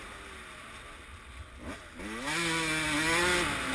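Suzuki RM144 two-stroke motocross engine heard from the rider's helmet. It runs lightly at first, then revs up sharply about halfway through, holds high revs for about a second, and eases off near the end.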